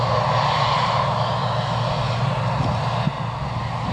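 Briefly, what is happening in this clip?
John Deere 670i combine harvester running steadily while cutting wheat.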